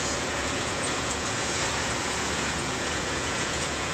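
Steady cab noise of a truck cruising on a highway: a low engine drone under a constant rush of tyre and wind noise, heard from inside the cab.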